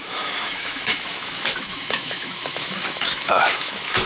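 A utensil clicking and tapping against a frying pan a few times as scrambled egg is stirred, with two sharper clicks early on and smaller ticks after, over a steady faint hiss.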